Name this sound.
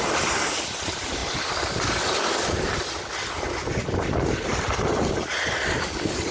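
wind and snow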